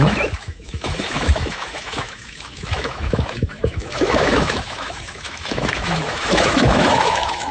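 Shallow muddy water splashing and sloshing in uneven bursts as a young lion wades through a waterhole, loudest a little before the end.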